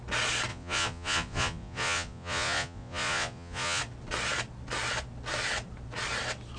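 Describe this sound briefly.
A plastic gift card scraping craft paint across a book page.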